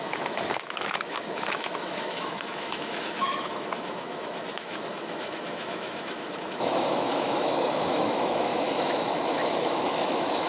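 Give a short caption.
Metal coffee gear clinking and tapping against a stainless steel mug several times.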